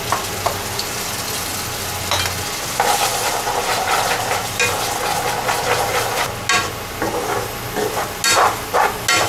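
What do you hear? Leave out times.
Food frying in a wok with a steady sizzle, while a wooden spatula stirs it and clicks and taps against the pan.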